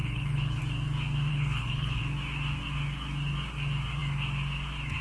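Steady low hum with a fainter steady hiss above it: background room and recording noise, with no distinct events.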